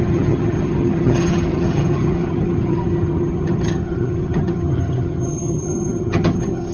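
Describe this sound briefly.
Hankai Tramway 701-type tram heard from the cab: a steady electrical hum on one pitch over a low rumble, with scattered clicks and knocks.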